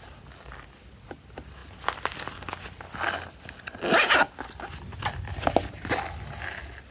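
Zipper on a silicone pop-it pouch being pulled open in several short pulls, the longest and loudest about halfway through.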